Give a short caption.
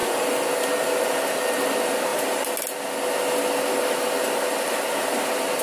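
Steady machinery drone with a constant hum, the background noise of a machine workshop, with a few faint clicks of metal fuel-pump parts being handled.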